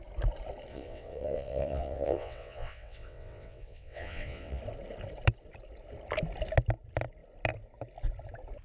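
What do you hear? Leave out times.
Muffled underwater sound picked up by a camera in a waterproof housing: a steady low rumble of moving water and bubbles, with many scattered sharp clicks and knocks.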